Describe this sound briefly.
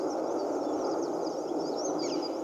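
Steady rushing noise with many quick, high chirps of small birds scattered over it.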